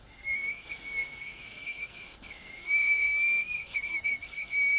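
Someone whistling one long high note that wavers slightly in pitch, broken by a few brief gaps.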